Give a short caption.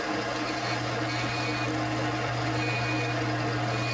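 Bench-top combination belt and disc sander running steadily, its motor giving a constant low hum under an even whir.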